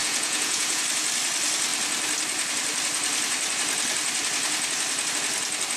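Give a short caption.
Automatic 10 ml glass vial filling and sealing line running: steady, rapid mechanical clatter with a constant high whine.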